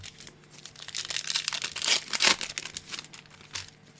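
Foil Pokémon booster pack wrapper crinkling and crackling as it is picked up and handled, busiest and loudest around the middle.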